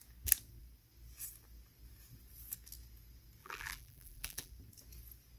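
Light handling noises from a trading card held in the fingers: a few faint clicks and a short rustle about four seconds in, over a low steady hum.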